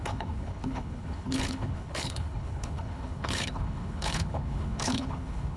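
A hand ratchet clicking in about five short bursts as a nut on the centre stud of the tractor's air cleaner is turned, with a few single light metal clicks in between.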